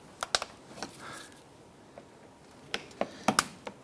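Scattered sharp plastic clicks and snaps from a plastic trim tool prying the centre pin out of a plastic push-pin clip under a car's front bumper cover: a couple early, then a quick cluster near the end.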